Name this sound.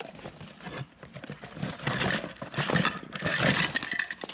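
plastic packaging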